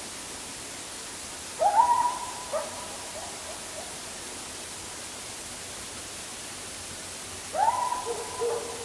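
Two loud hooting calls over a steady hiss, one about one and a half seconds in and one near the end. Each swoops sharply up and holds a steady note for about a second, and the second trails into a lower held note.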